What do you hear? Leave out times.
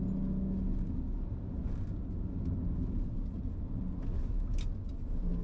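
Ford Ranger Raptor's twin-turbo V6 driven in Baja mode, accelerating in two pulls.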